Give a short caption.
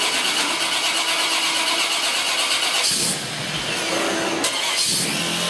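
Blown 357 cubic inch small-block Chevy V8 with a 6-71 supercharger and two Holley carburettors, running on an engine stand, its pitch rising and falling at times as the throttle is worked.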